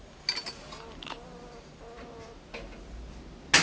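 A baby squirrel moving about over drop-ceiling tiles and ductwork: a few light scratches and clicks, then one sharper knock near the end.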